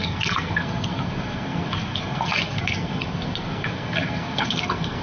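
Water splashing and dripping in a bowl as hands scoop it up to wet the face: a scatter of small splashes, the loudest about two and a half seconds in.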